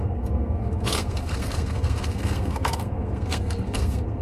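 Ice cubes rattling and clicking against a plastic cup and lid as they are shaken through the lid's opening: scattered short clatters, the loudest about a second in and near three seconds in. Underneath is a steady low rumble.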